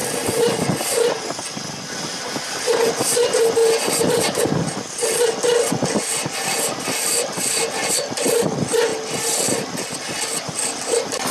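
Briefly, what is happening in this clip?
Woodturning tools scraping and sanding the inside of a wooden cup spinning on a lathe.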